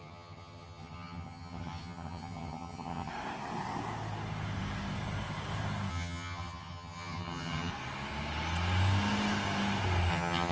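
Fire engine approaching and growing louder, sounding its air horn in two long blasts, the first about three and a half seconds in and the second about seven and a half seconds in.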